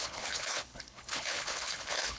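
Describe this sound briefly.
Tissue paper rustling and crinkling as hands unfold it, in irregular spurts with a couple of short pauses.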